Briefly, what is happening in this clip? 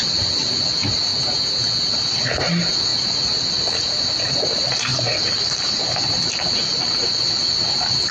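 Crickets chirring steadily at a high pitch, with scattered sharp clicks and taps as rice is mixed by hand in a steel bowl.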